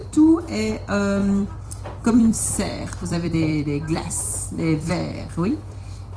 Canal, Bruxelles, Belgique - Waterbus on the canal with guide talking